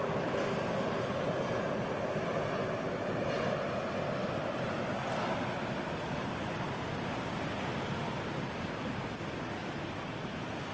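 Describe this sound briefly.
Jet engines of a four-engined Airbus A340 on low final approach, a steady rushing roar.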